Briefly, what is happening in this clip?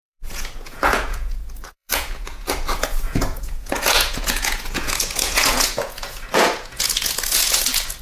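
Hockey card pack wrapper being torn open and crinkled by hand, with the cards handled.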